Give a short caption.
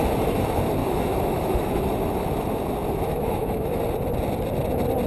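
Steady wind rushing over an action camera's microphone in flight under a tandem paraglider: a dense, low rumbling roar with no breaks.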